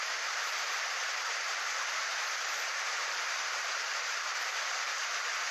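Mountain stream running over rocks in shallow riffles: a steady, even rush of water.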